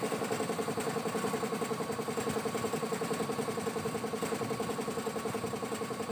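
Honda Vario scooter's single-cylinder four-stroke engine idling steadily with an even, fast pulse.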